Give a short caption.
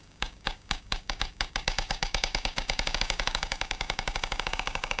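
Film projector starting up.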